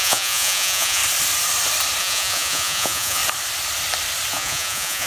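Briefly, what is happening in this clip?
Pork curry sizzling in a hot aluminium pot after a splash of water, stirred with a wooden spoon that knocks the pot a few times; the sauce has caught and scorched a little on the bottom.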